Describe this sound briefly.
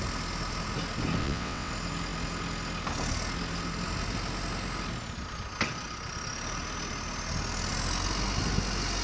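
John Deere 310SJ backhoe loader's diesel engine running as the machine drives and manoeuvres.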